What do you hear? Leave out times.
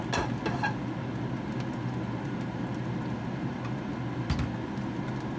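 A steady low kitchen hum with a few light clicks and clinks of a spatula and a glass oil bottle at a frying pan.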